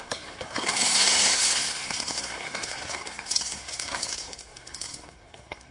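A bag rustling as vegetables and fruit are loaded into it, with scattered clicks and knocks. It is loudest about a second in and dies down toward the end.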